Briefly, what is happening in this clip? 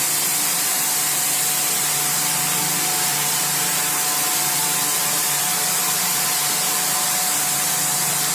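Steady hissing roar from an open blast furnace taphole as molten iron and sparks spray out, over a steady mechanical hum from the cast house machinery.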